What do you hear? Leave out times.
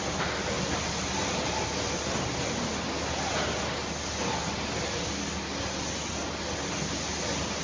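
Steady running noise of a pouch packing line, with delta robots and their suction-cup picking heads working over belt conveyors, under a constant hiss.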